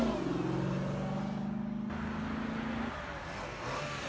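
Dodge Charger SRT's V8 running as the car drives past close by. It is loudest as it passes at the start, then steady, and drops away after about three seconds.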